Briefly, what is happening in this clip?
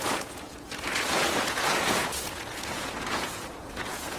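Tarp rustling as it is picked up and dragged over dry fallen leaves.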